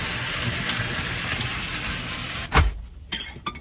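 Food sizzling in a frying pan, a steady hiss, cut off about two-thirds of the way through by a loud knock, followed by several light clinks of kitchenware.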